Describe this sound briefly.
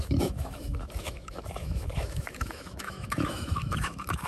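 A boar chewing an apple up close: irregular wet crunching and smacking.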